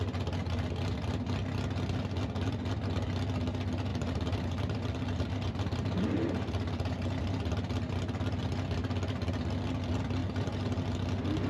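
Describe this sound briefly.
Engine idling steadily under a constant din of background noise, with no revving up or launch.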